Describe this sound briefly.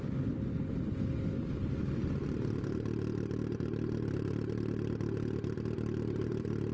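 Turbocharged Yamaha R1 inline-four motorcycle engine. It first runs at a steady high pitch.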